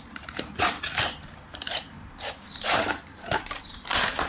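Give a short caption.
A cardboard product box being opened and its packaging handled: a run of sharp clicks and taps from the card and inner tray.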